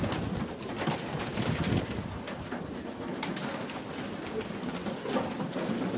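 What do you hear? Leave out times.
A large flock of domestic pigeons cooing all together in their loft, with wings flapping as birds fly about.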